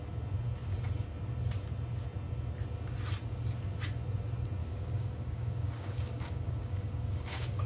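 Chef's knife cutting a half head of purple cabbage on a cutting board: scattered crisp cuts and knocks, closer together near the end, over a steady low hum.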